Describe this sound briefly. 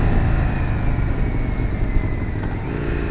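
Indian FTR 1200 Rally's V-twin engine running through a Jekill & Hyde valved exhaust while being ridden, its pitch rising and falling again and again as the bike accelerates and eases off.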